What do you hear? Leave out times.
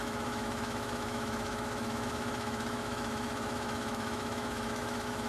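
Steady, unchanging motor hum and whir of a Super 8 film projector running.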